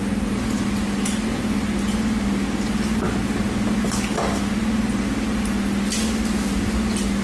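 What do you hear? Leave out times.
Chopsticks clicking and scraping against a ceramic plate and bowl while eating: scattered sharp taps.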